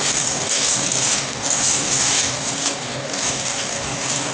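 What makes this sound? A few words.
plastic sheeting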